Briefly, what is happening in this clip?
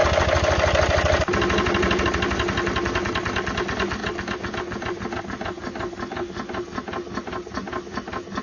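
A 3-inch scale freelance Burrell steam traction engine running, with a fast, even mechanical beat.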